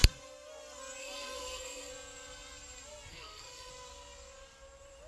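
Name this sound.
quadcopter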